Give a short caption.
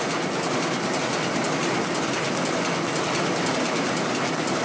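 Grutzmacher envelope inserting machine running steadily, a dense continuous mechanical clatter of rapid fine clicks.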